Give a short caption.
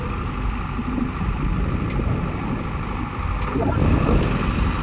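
Case 580 Super M backhoe loader's diesel engine running while the backhoe boom and bucket are worked hydraulically.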